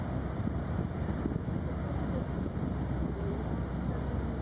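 Steady rush of wind on the microphone mixed with the churning wash of a river cruise ship's stern wake.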